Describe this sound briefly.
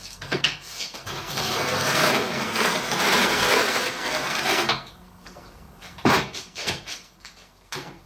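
Utility knife scoring a sheet of plexiglass, drawn along a straightedge.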